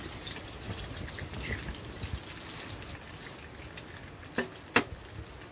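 Square sausage and tatty scones sizzling steadily in a frying pan, with two sharp knocks near the end, an egg being cracked on the pan's edge.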